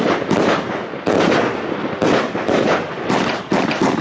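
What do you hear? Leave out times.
A 239-shot 1.3G fireworks compound cake firing a rapid, dense barrage of launches and bursts.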